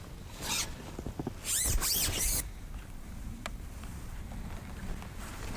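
Handling noises on a fishing boat: rustling and swishing of rain gear and gear being moved, loudest from about one and a half to two and a half seconds in with a low thud, and one sharp click about three and a half seconds in.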